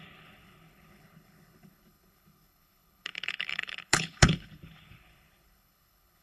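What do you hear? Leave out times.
Fireworks display: aerial shells bursting with sharp bangs, each trailing off in an echo.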